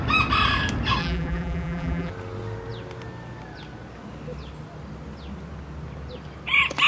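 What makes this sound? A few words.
rooster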